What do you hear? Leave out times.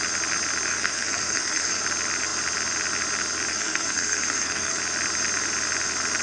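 Steady, hiss-like cabin noise of a Van's RV-9A light aircraft in cruise flight: engine, propeller and airflow heard inside the cockpit as one unbroken rush.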